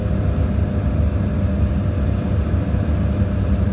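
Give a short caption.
Cabin noise of a small twin-turboprop plane in flight.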